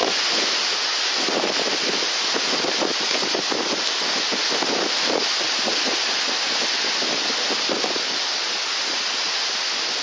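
Heavy tropical-storm rain pouring steadily and splashing into standing floodwater on a lawn, with wind gusting against the microphone.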